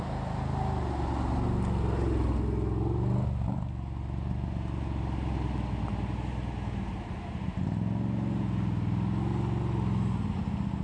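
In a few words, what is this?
ATV engine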